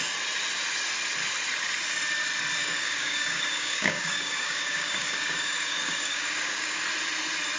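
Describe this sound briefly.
Electric hand mixer running at a steady speed, its twin wire beaters whipping egg whites into foam in a plastic bowl.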